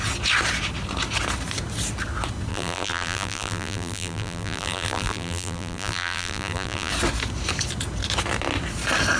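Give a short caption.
Pages of a paper photo book being turned by hand, with short scattered rustles and flaps of paper.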